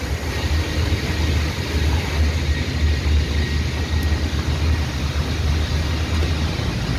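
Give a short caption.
Wind buffeting the phone's microphone: a flickering low rumble over a steady hiss.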